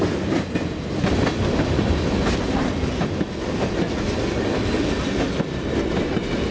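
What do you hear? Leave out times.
Mixed freight train of gondolas, tank cars and boxcars rolling past: a steady, loud rumble of steel wheels on the rails, with a dense clickety-clack of the wheels over the rail joints.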